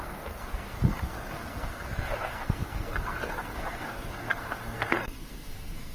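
Underwater water noise: a low, rumbling hiss with many scattered small clicks and crackles. The higher crackling drops away abruptly about five seconds in.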